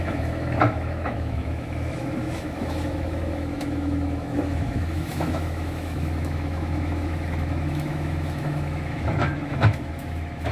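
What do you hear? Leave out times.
Kato crawler excavator's diesel engine running steadily, with sharp knocks and clanks about a dozen times as the machine works across the bank.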